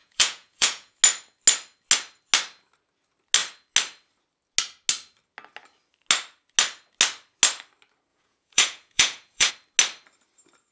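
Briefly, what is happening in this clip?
Blacksmith's hammer striking a steel monkey tool fitted over a hot iron tenon, setting the tenon's shoulder square against the anvil.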